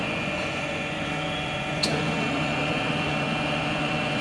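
Steady hum of a running TOS BHU 25 cylindrical grinder, made of several steady tones, with a light click just after the start and a sharper click about two seconds in.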